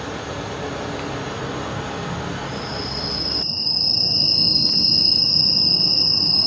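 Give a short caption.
Crickets chirping in a steady night chorus.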